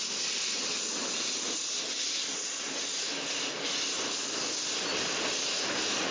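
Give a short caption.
Ol49 two-cylinder steam locomotive pulling away with a passenger train.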